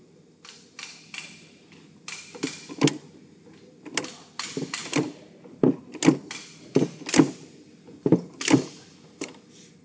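Manual bench-top cold pressure welding machine worked by its hand lever, its dies closing with a dozen or so sharp metallic clacks, often in pairs, as they press and upset the ends of a 1.73 mm copper wire to cold-weld them together. The clacks stop about nine and a half seconds in.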